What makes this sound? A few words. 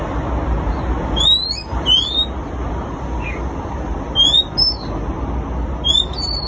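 magpie-robin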